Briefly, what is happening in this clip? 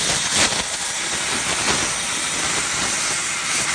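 CNC gantry plasma cutter's torch cutting steel plate: a loud, steady hissing rush of the arc.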